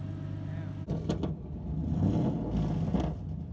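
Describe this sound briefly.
Car engines revved over and over, the pitch climbing and dropping with each blip of the throttle. The sound changes abruptly several times, with different revving cars in turn.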